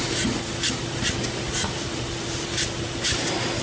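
Damp cotton wad with baking soda being rubbed on a black plastic computer case: a series of short, faint scrubbing strokes at an uneven pace of one or two a second.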